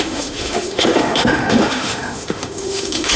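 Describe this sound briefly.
Spatula scraping moist cooked minced meat out of an enamelled steel pan into a bowl, a run of soft scrapes and squelches broken by frequent light knocks of the spatula against the pan's rim.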